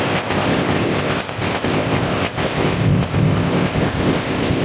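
Heavy rain and wind noise on the microphone over the steady low drone of a vehicle engine, with water splashing as the vehicle drives through a flooded street.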